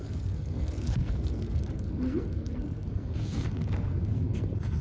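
Roll of artificial grass carpet being unrolled and handled on a stone floor, with light scattered clicks and a single sharp thump about a second in.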